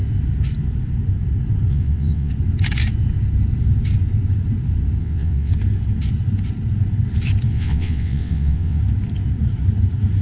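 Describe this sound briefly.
Twin MerCruiser 4.3 V6 sterndrive engines of a Sea Ray 280 Sundancer running at idle as the boat manoeuvres, a steady low rumble. Sharp clicks come scattered through it.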